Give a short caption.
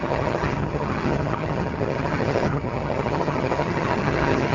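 LHB passenger coach running at high speed, heard from its open doorway.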